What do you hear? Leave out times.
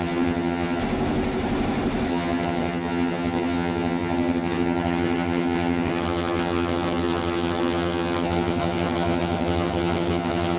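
Sawmill machinery running steadily with a heavy, low engine hum, its tone shifting a few times.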